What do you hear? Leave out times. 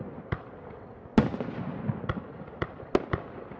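Aerial fireworks shells bursting.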